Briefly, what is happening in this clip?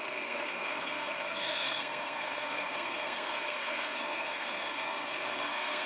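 Late-1940s Sunbeam Mixmaster Model 9 mixer's electric motor running with the juicer attachment spinning empty: a steady whine with a strong high hiss.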